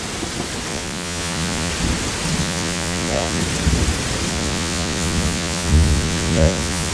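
Steady heavy rain hissing down, with low thunder rumbling briefly a few times; the strongest rumble comes near 6 seconds in.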